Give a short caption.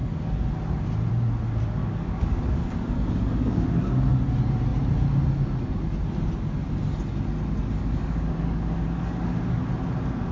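Car cabin noise while driving: a steady low engine hum and tyre rumble, the engine note shifting a little in pitch a few times.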